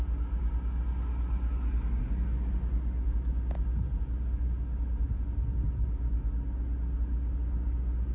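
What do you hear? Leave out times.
Steady low rumble inside a car's cabin while it sits idling in stopped traffic, with a faint steady hum.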